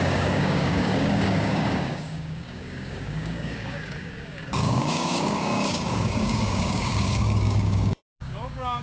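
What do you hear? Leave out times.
Off-road 4x4 engines running and revving as they climb, heard in several short clips cut one after another, one of them a Suzuki Samurai.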